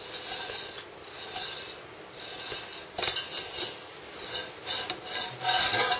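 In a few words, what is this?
marbles in can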